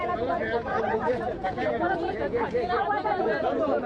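Several people talking loudly over one another, a jumble of overlapping voices as protesters and police officers crowd around a detained protester.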